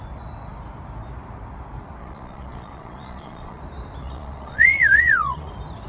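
A person gives one loud whistle to call a dog about five seconds in: a clear tone that rises, dips, rises again and falls away. Faint birds chirp in the background.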